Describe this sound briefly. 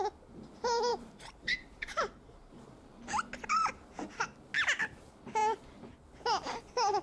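A baby laughing and babbling: many short, high-pitched giggles and coos in quick succession.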